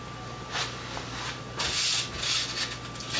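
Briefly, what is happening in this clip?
Aluminum foil crinkling and rustling irregularly as it is handled on a kitchen counter.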